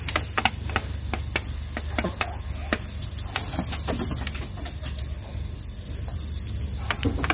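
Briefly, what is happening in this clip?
Chickens pecking greens off a metal baking tray: irregular sharp taps of beaks on the metal. Insects trill steadily and high in the background.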